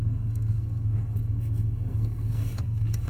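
Steady low hum of the Silverado's 5.3-litre V8 idling, with a few faint clicks and taps as a plastic bracket is handled.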